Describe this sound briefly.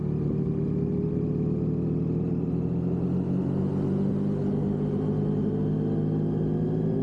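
Big-bike motorcycle engine running on the road, its pitch climbing slowly as it gathers speed.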